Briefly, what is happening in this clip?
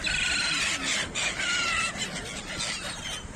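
Gulls calling over and over.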